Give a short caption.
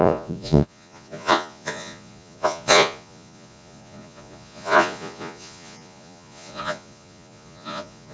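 Irregular clicks and knocks of a kitchen knife and small tools against a wooden board while pink fondant pieces are cut and shaped. About ten separate taps.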